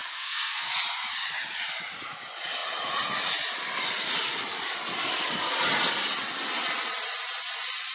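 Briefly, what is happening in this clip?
Small jet engine of a radio-controlled model jet flying low passes: a high whine and rush with no deep rumble, swelling and sweeping in pitch as the aircraft passes and turns.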